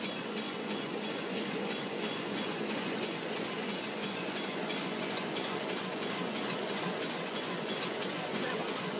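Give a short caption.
Nanjiang HD-200 roll-fed square-bottom paper bag making machine running, a steady mechanical hum with a fast, even clacking rhythm.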